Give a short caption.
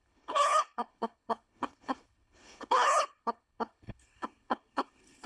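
Naked-neck hen cackling.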